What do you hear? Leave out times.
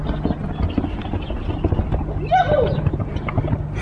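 Grey horse cantering on a sand arena: an irregular run of soft hoofbeats, with faint voices in the background.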